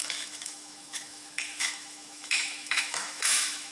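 A screwdriver clicking and scraping against the engine's metal backing plate while prising out a perished rubber plug: a run of short sharp clicks, the loudest about three seconds in.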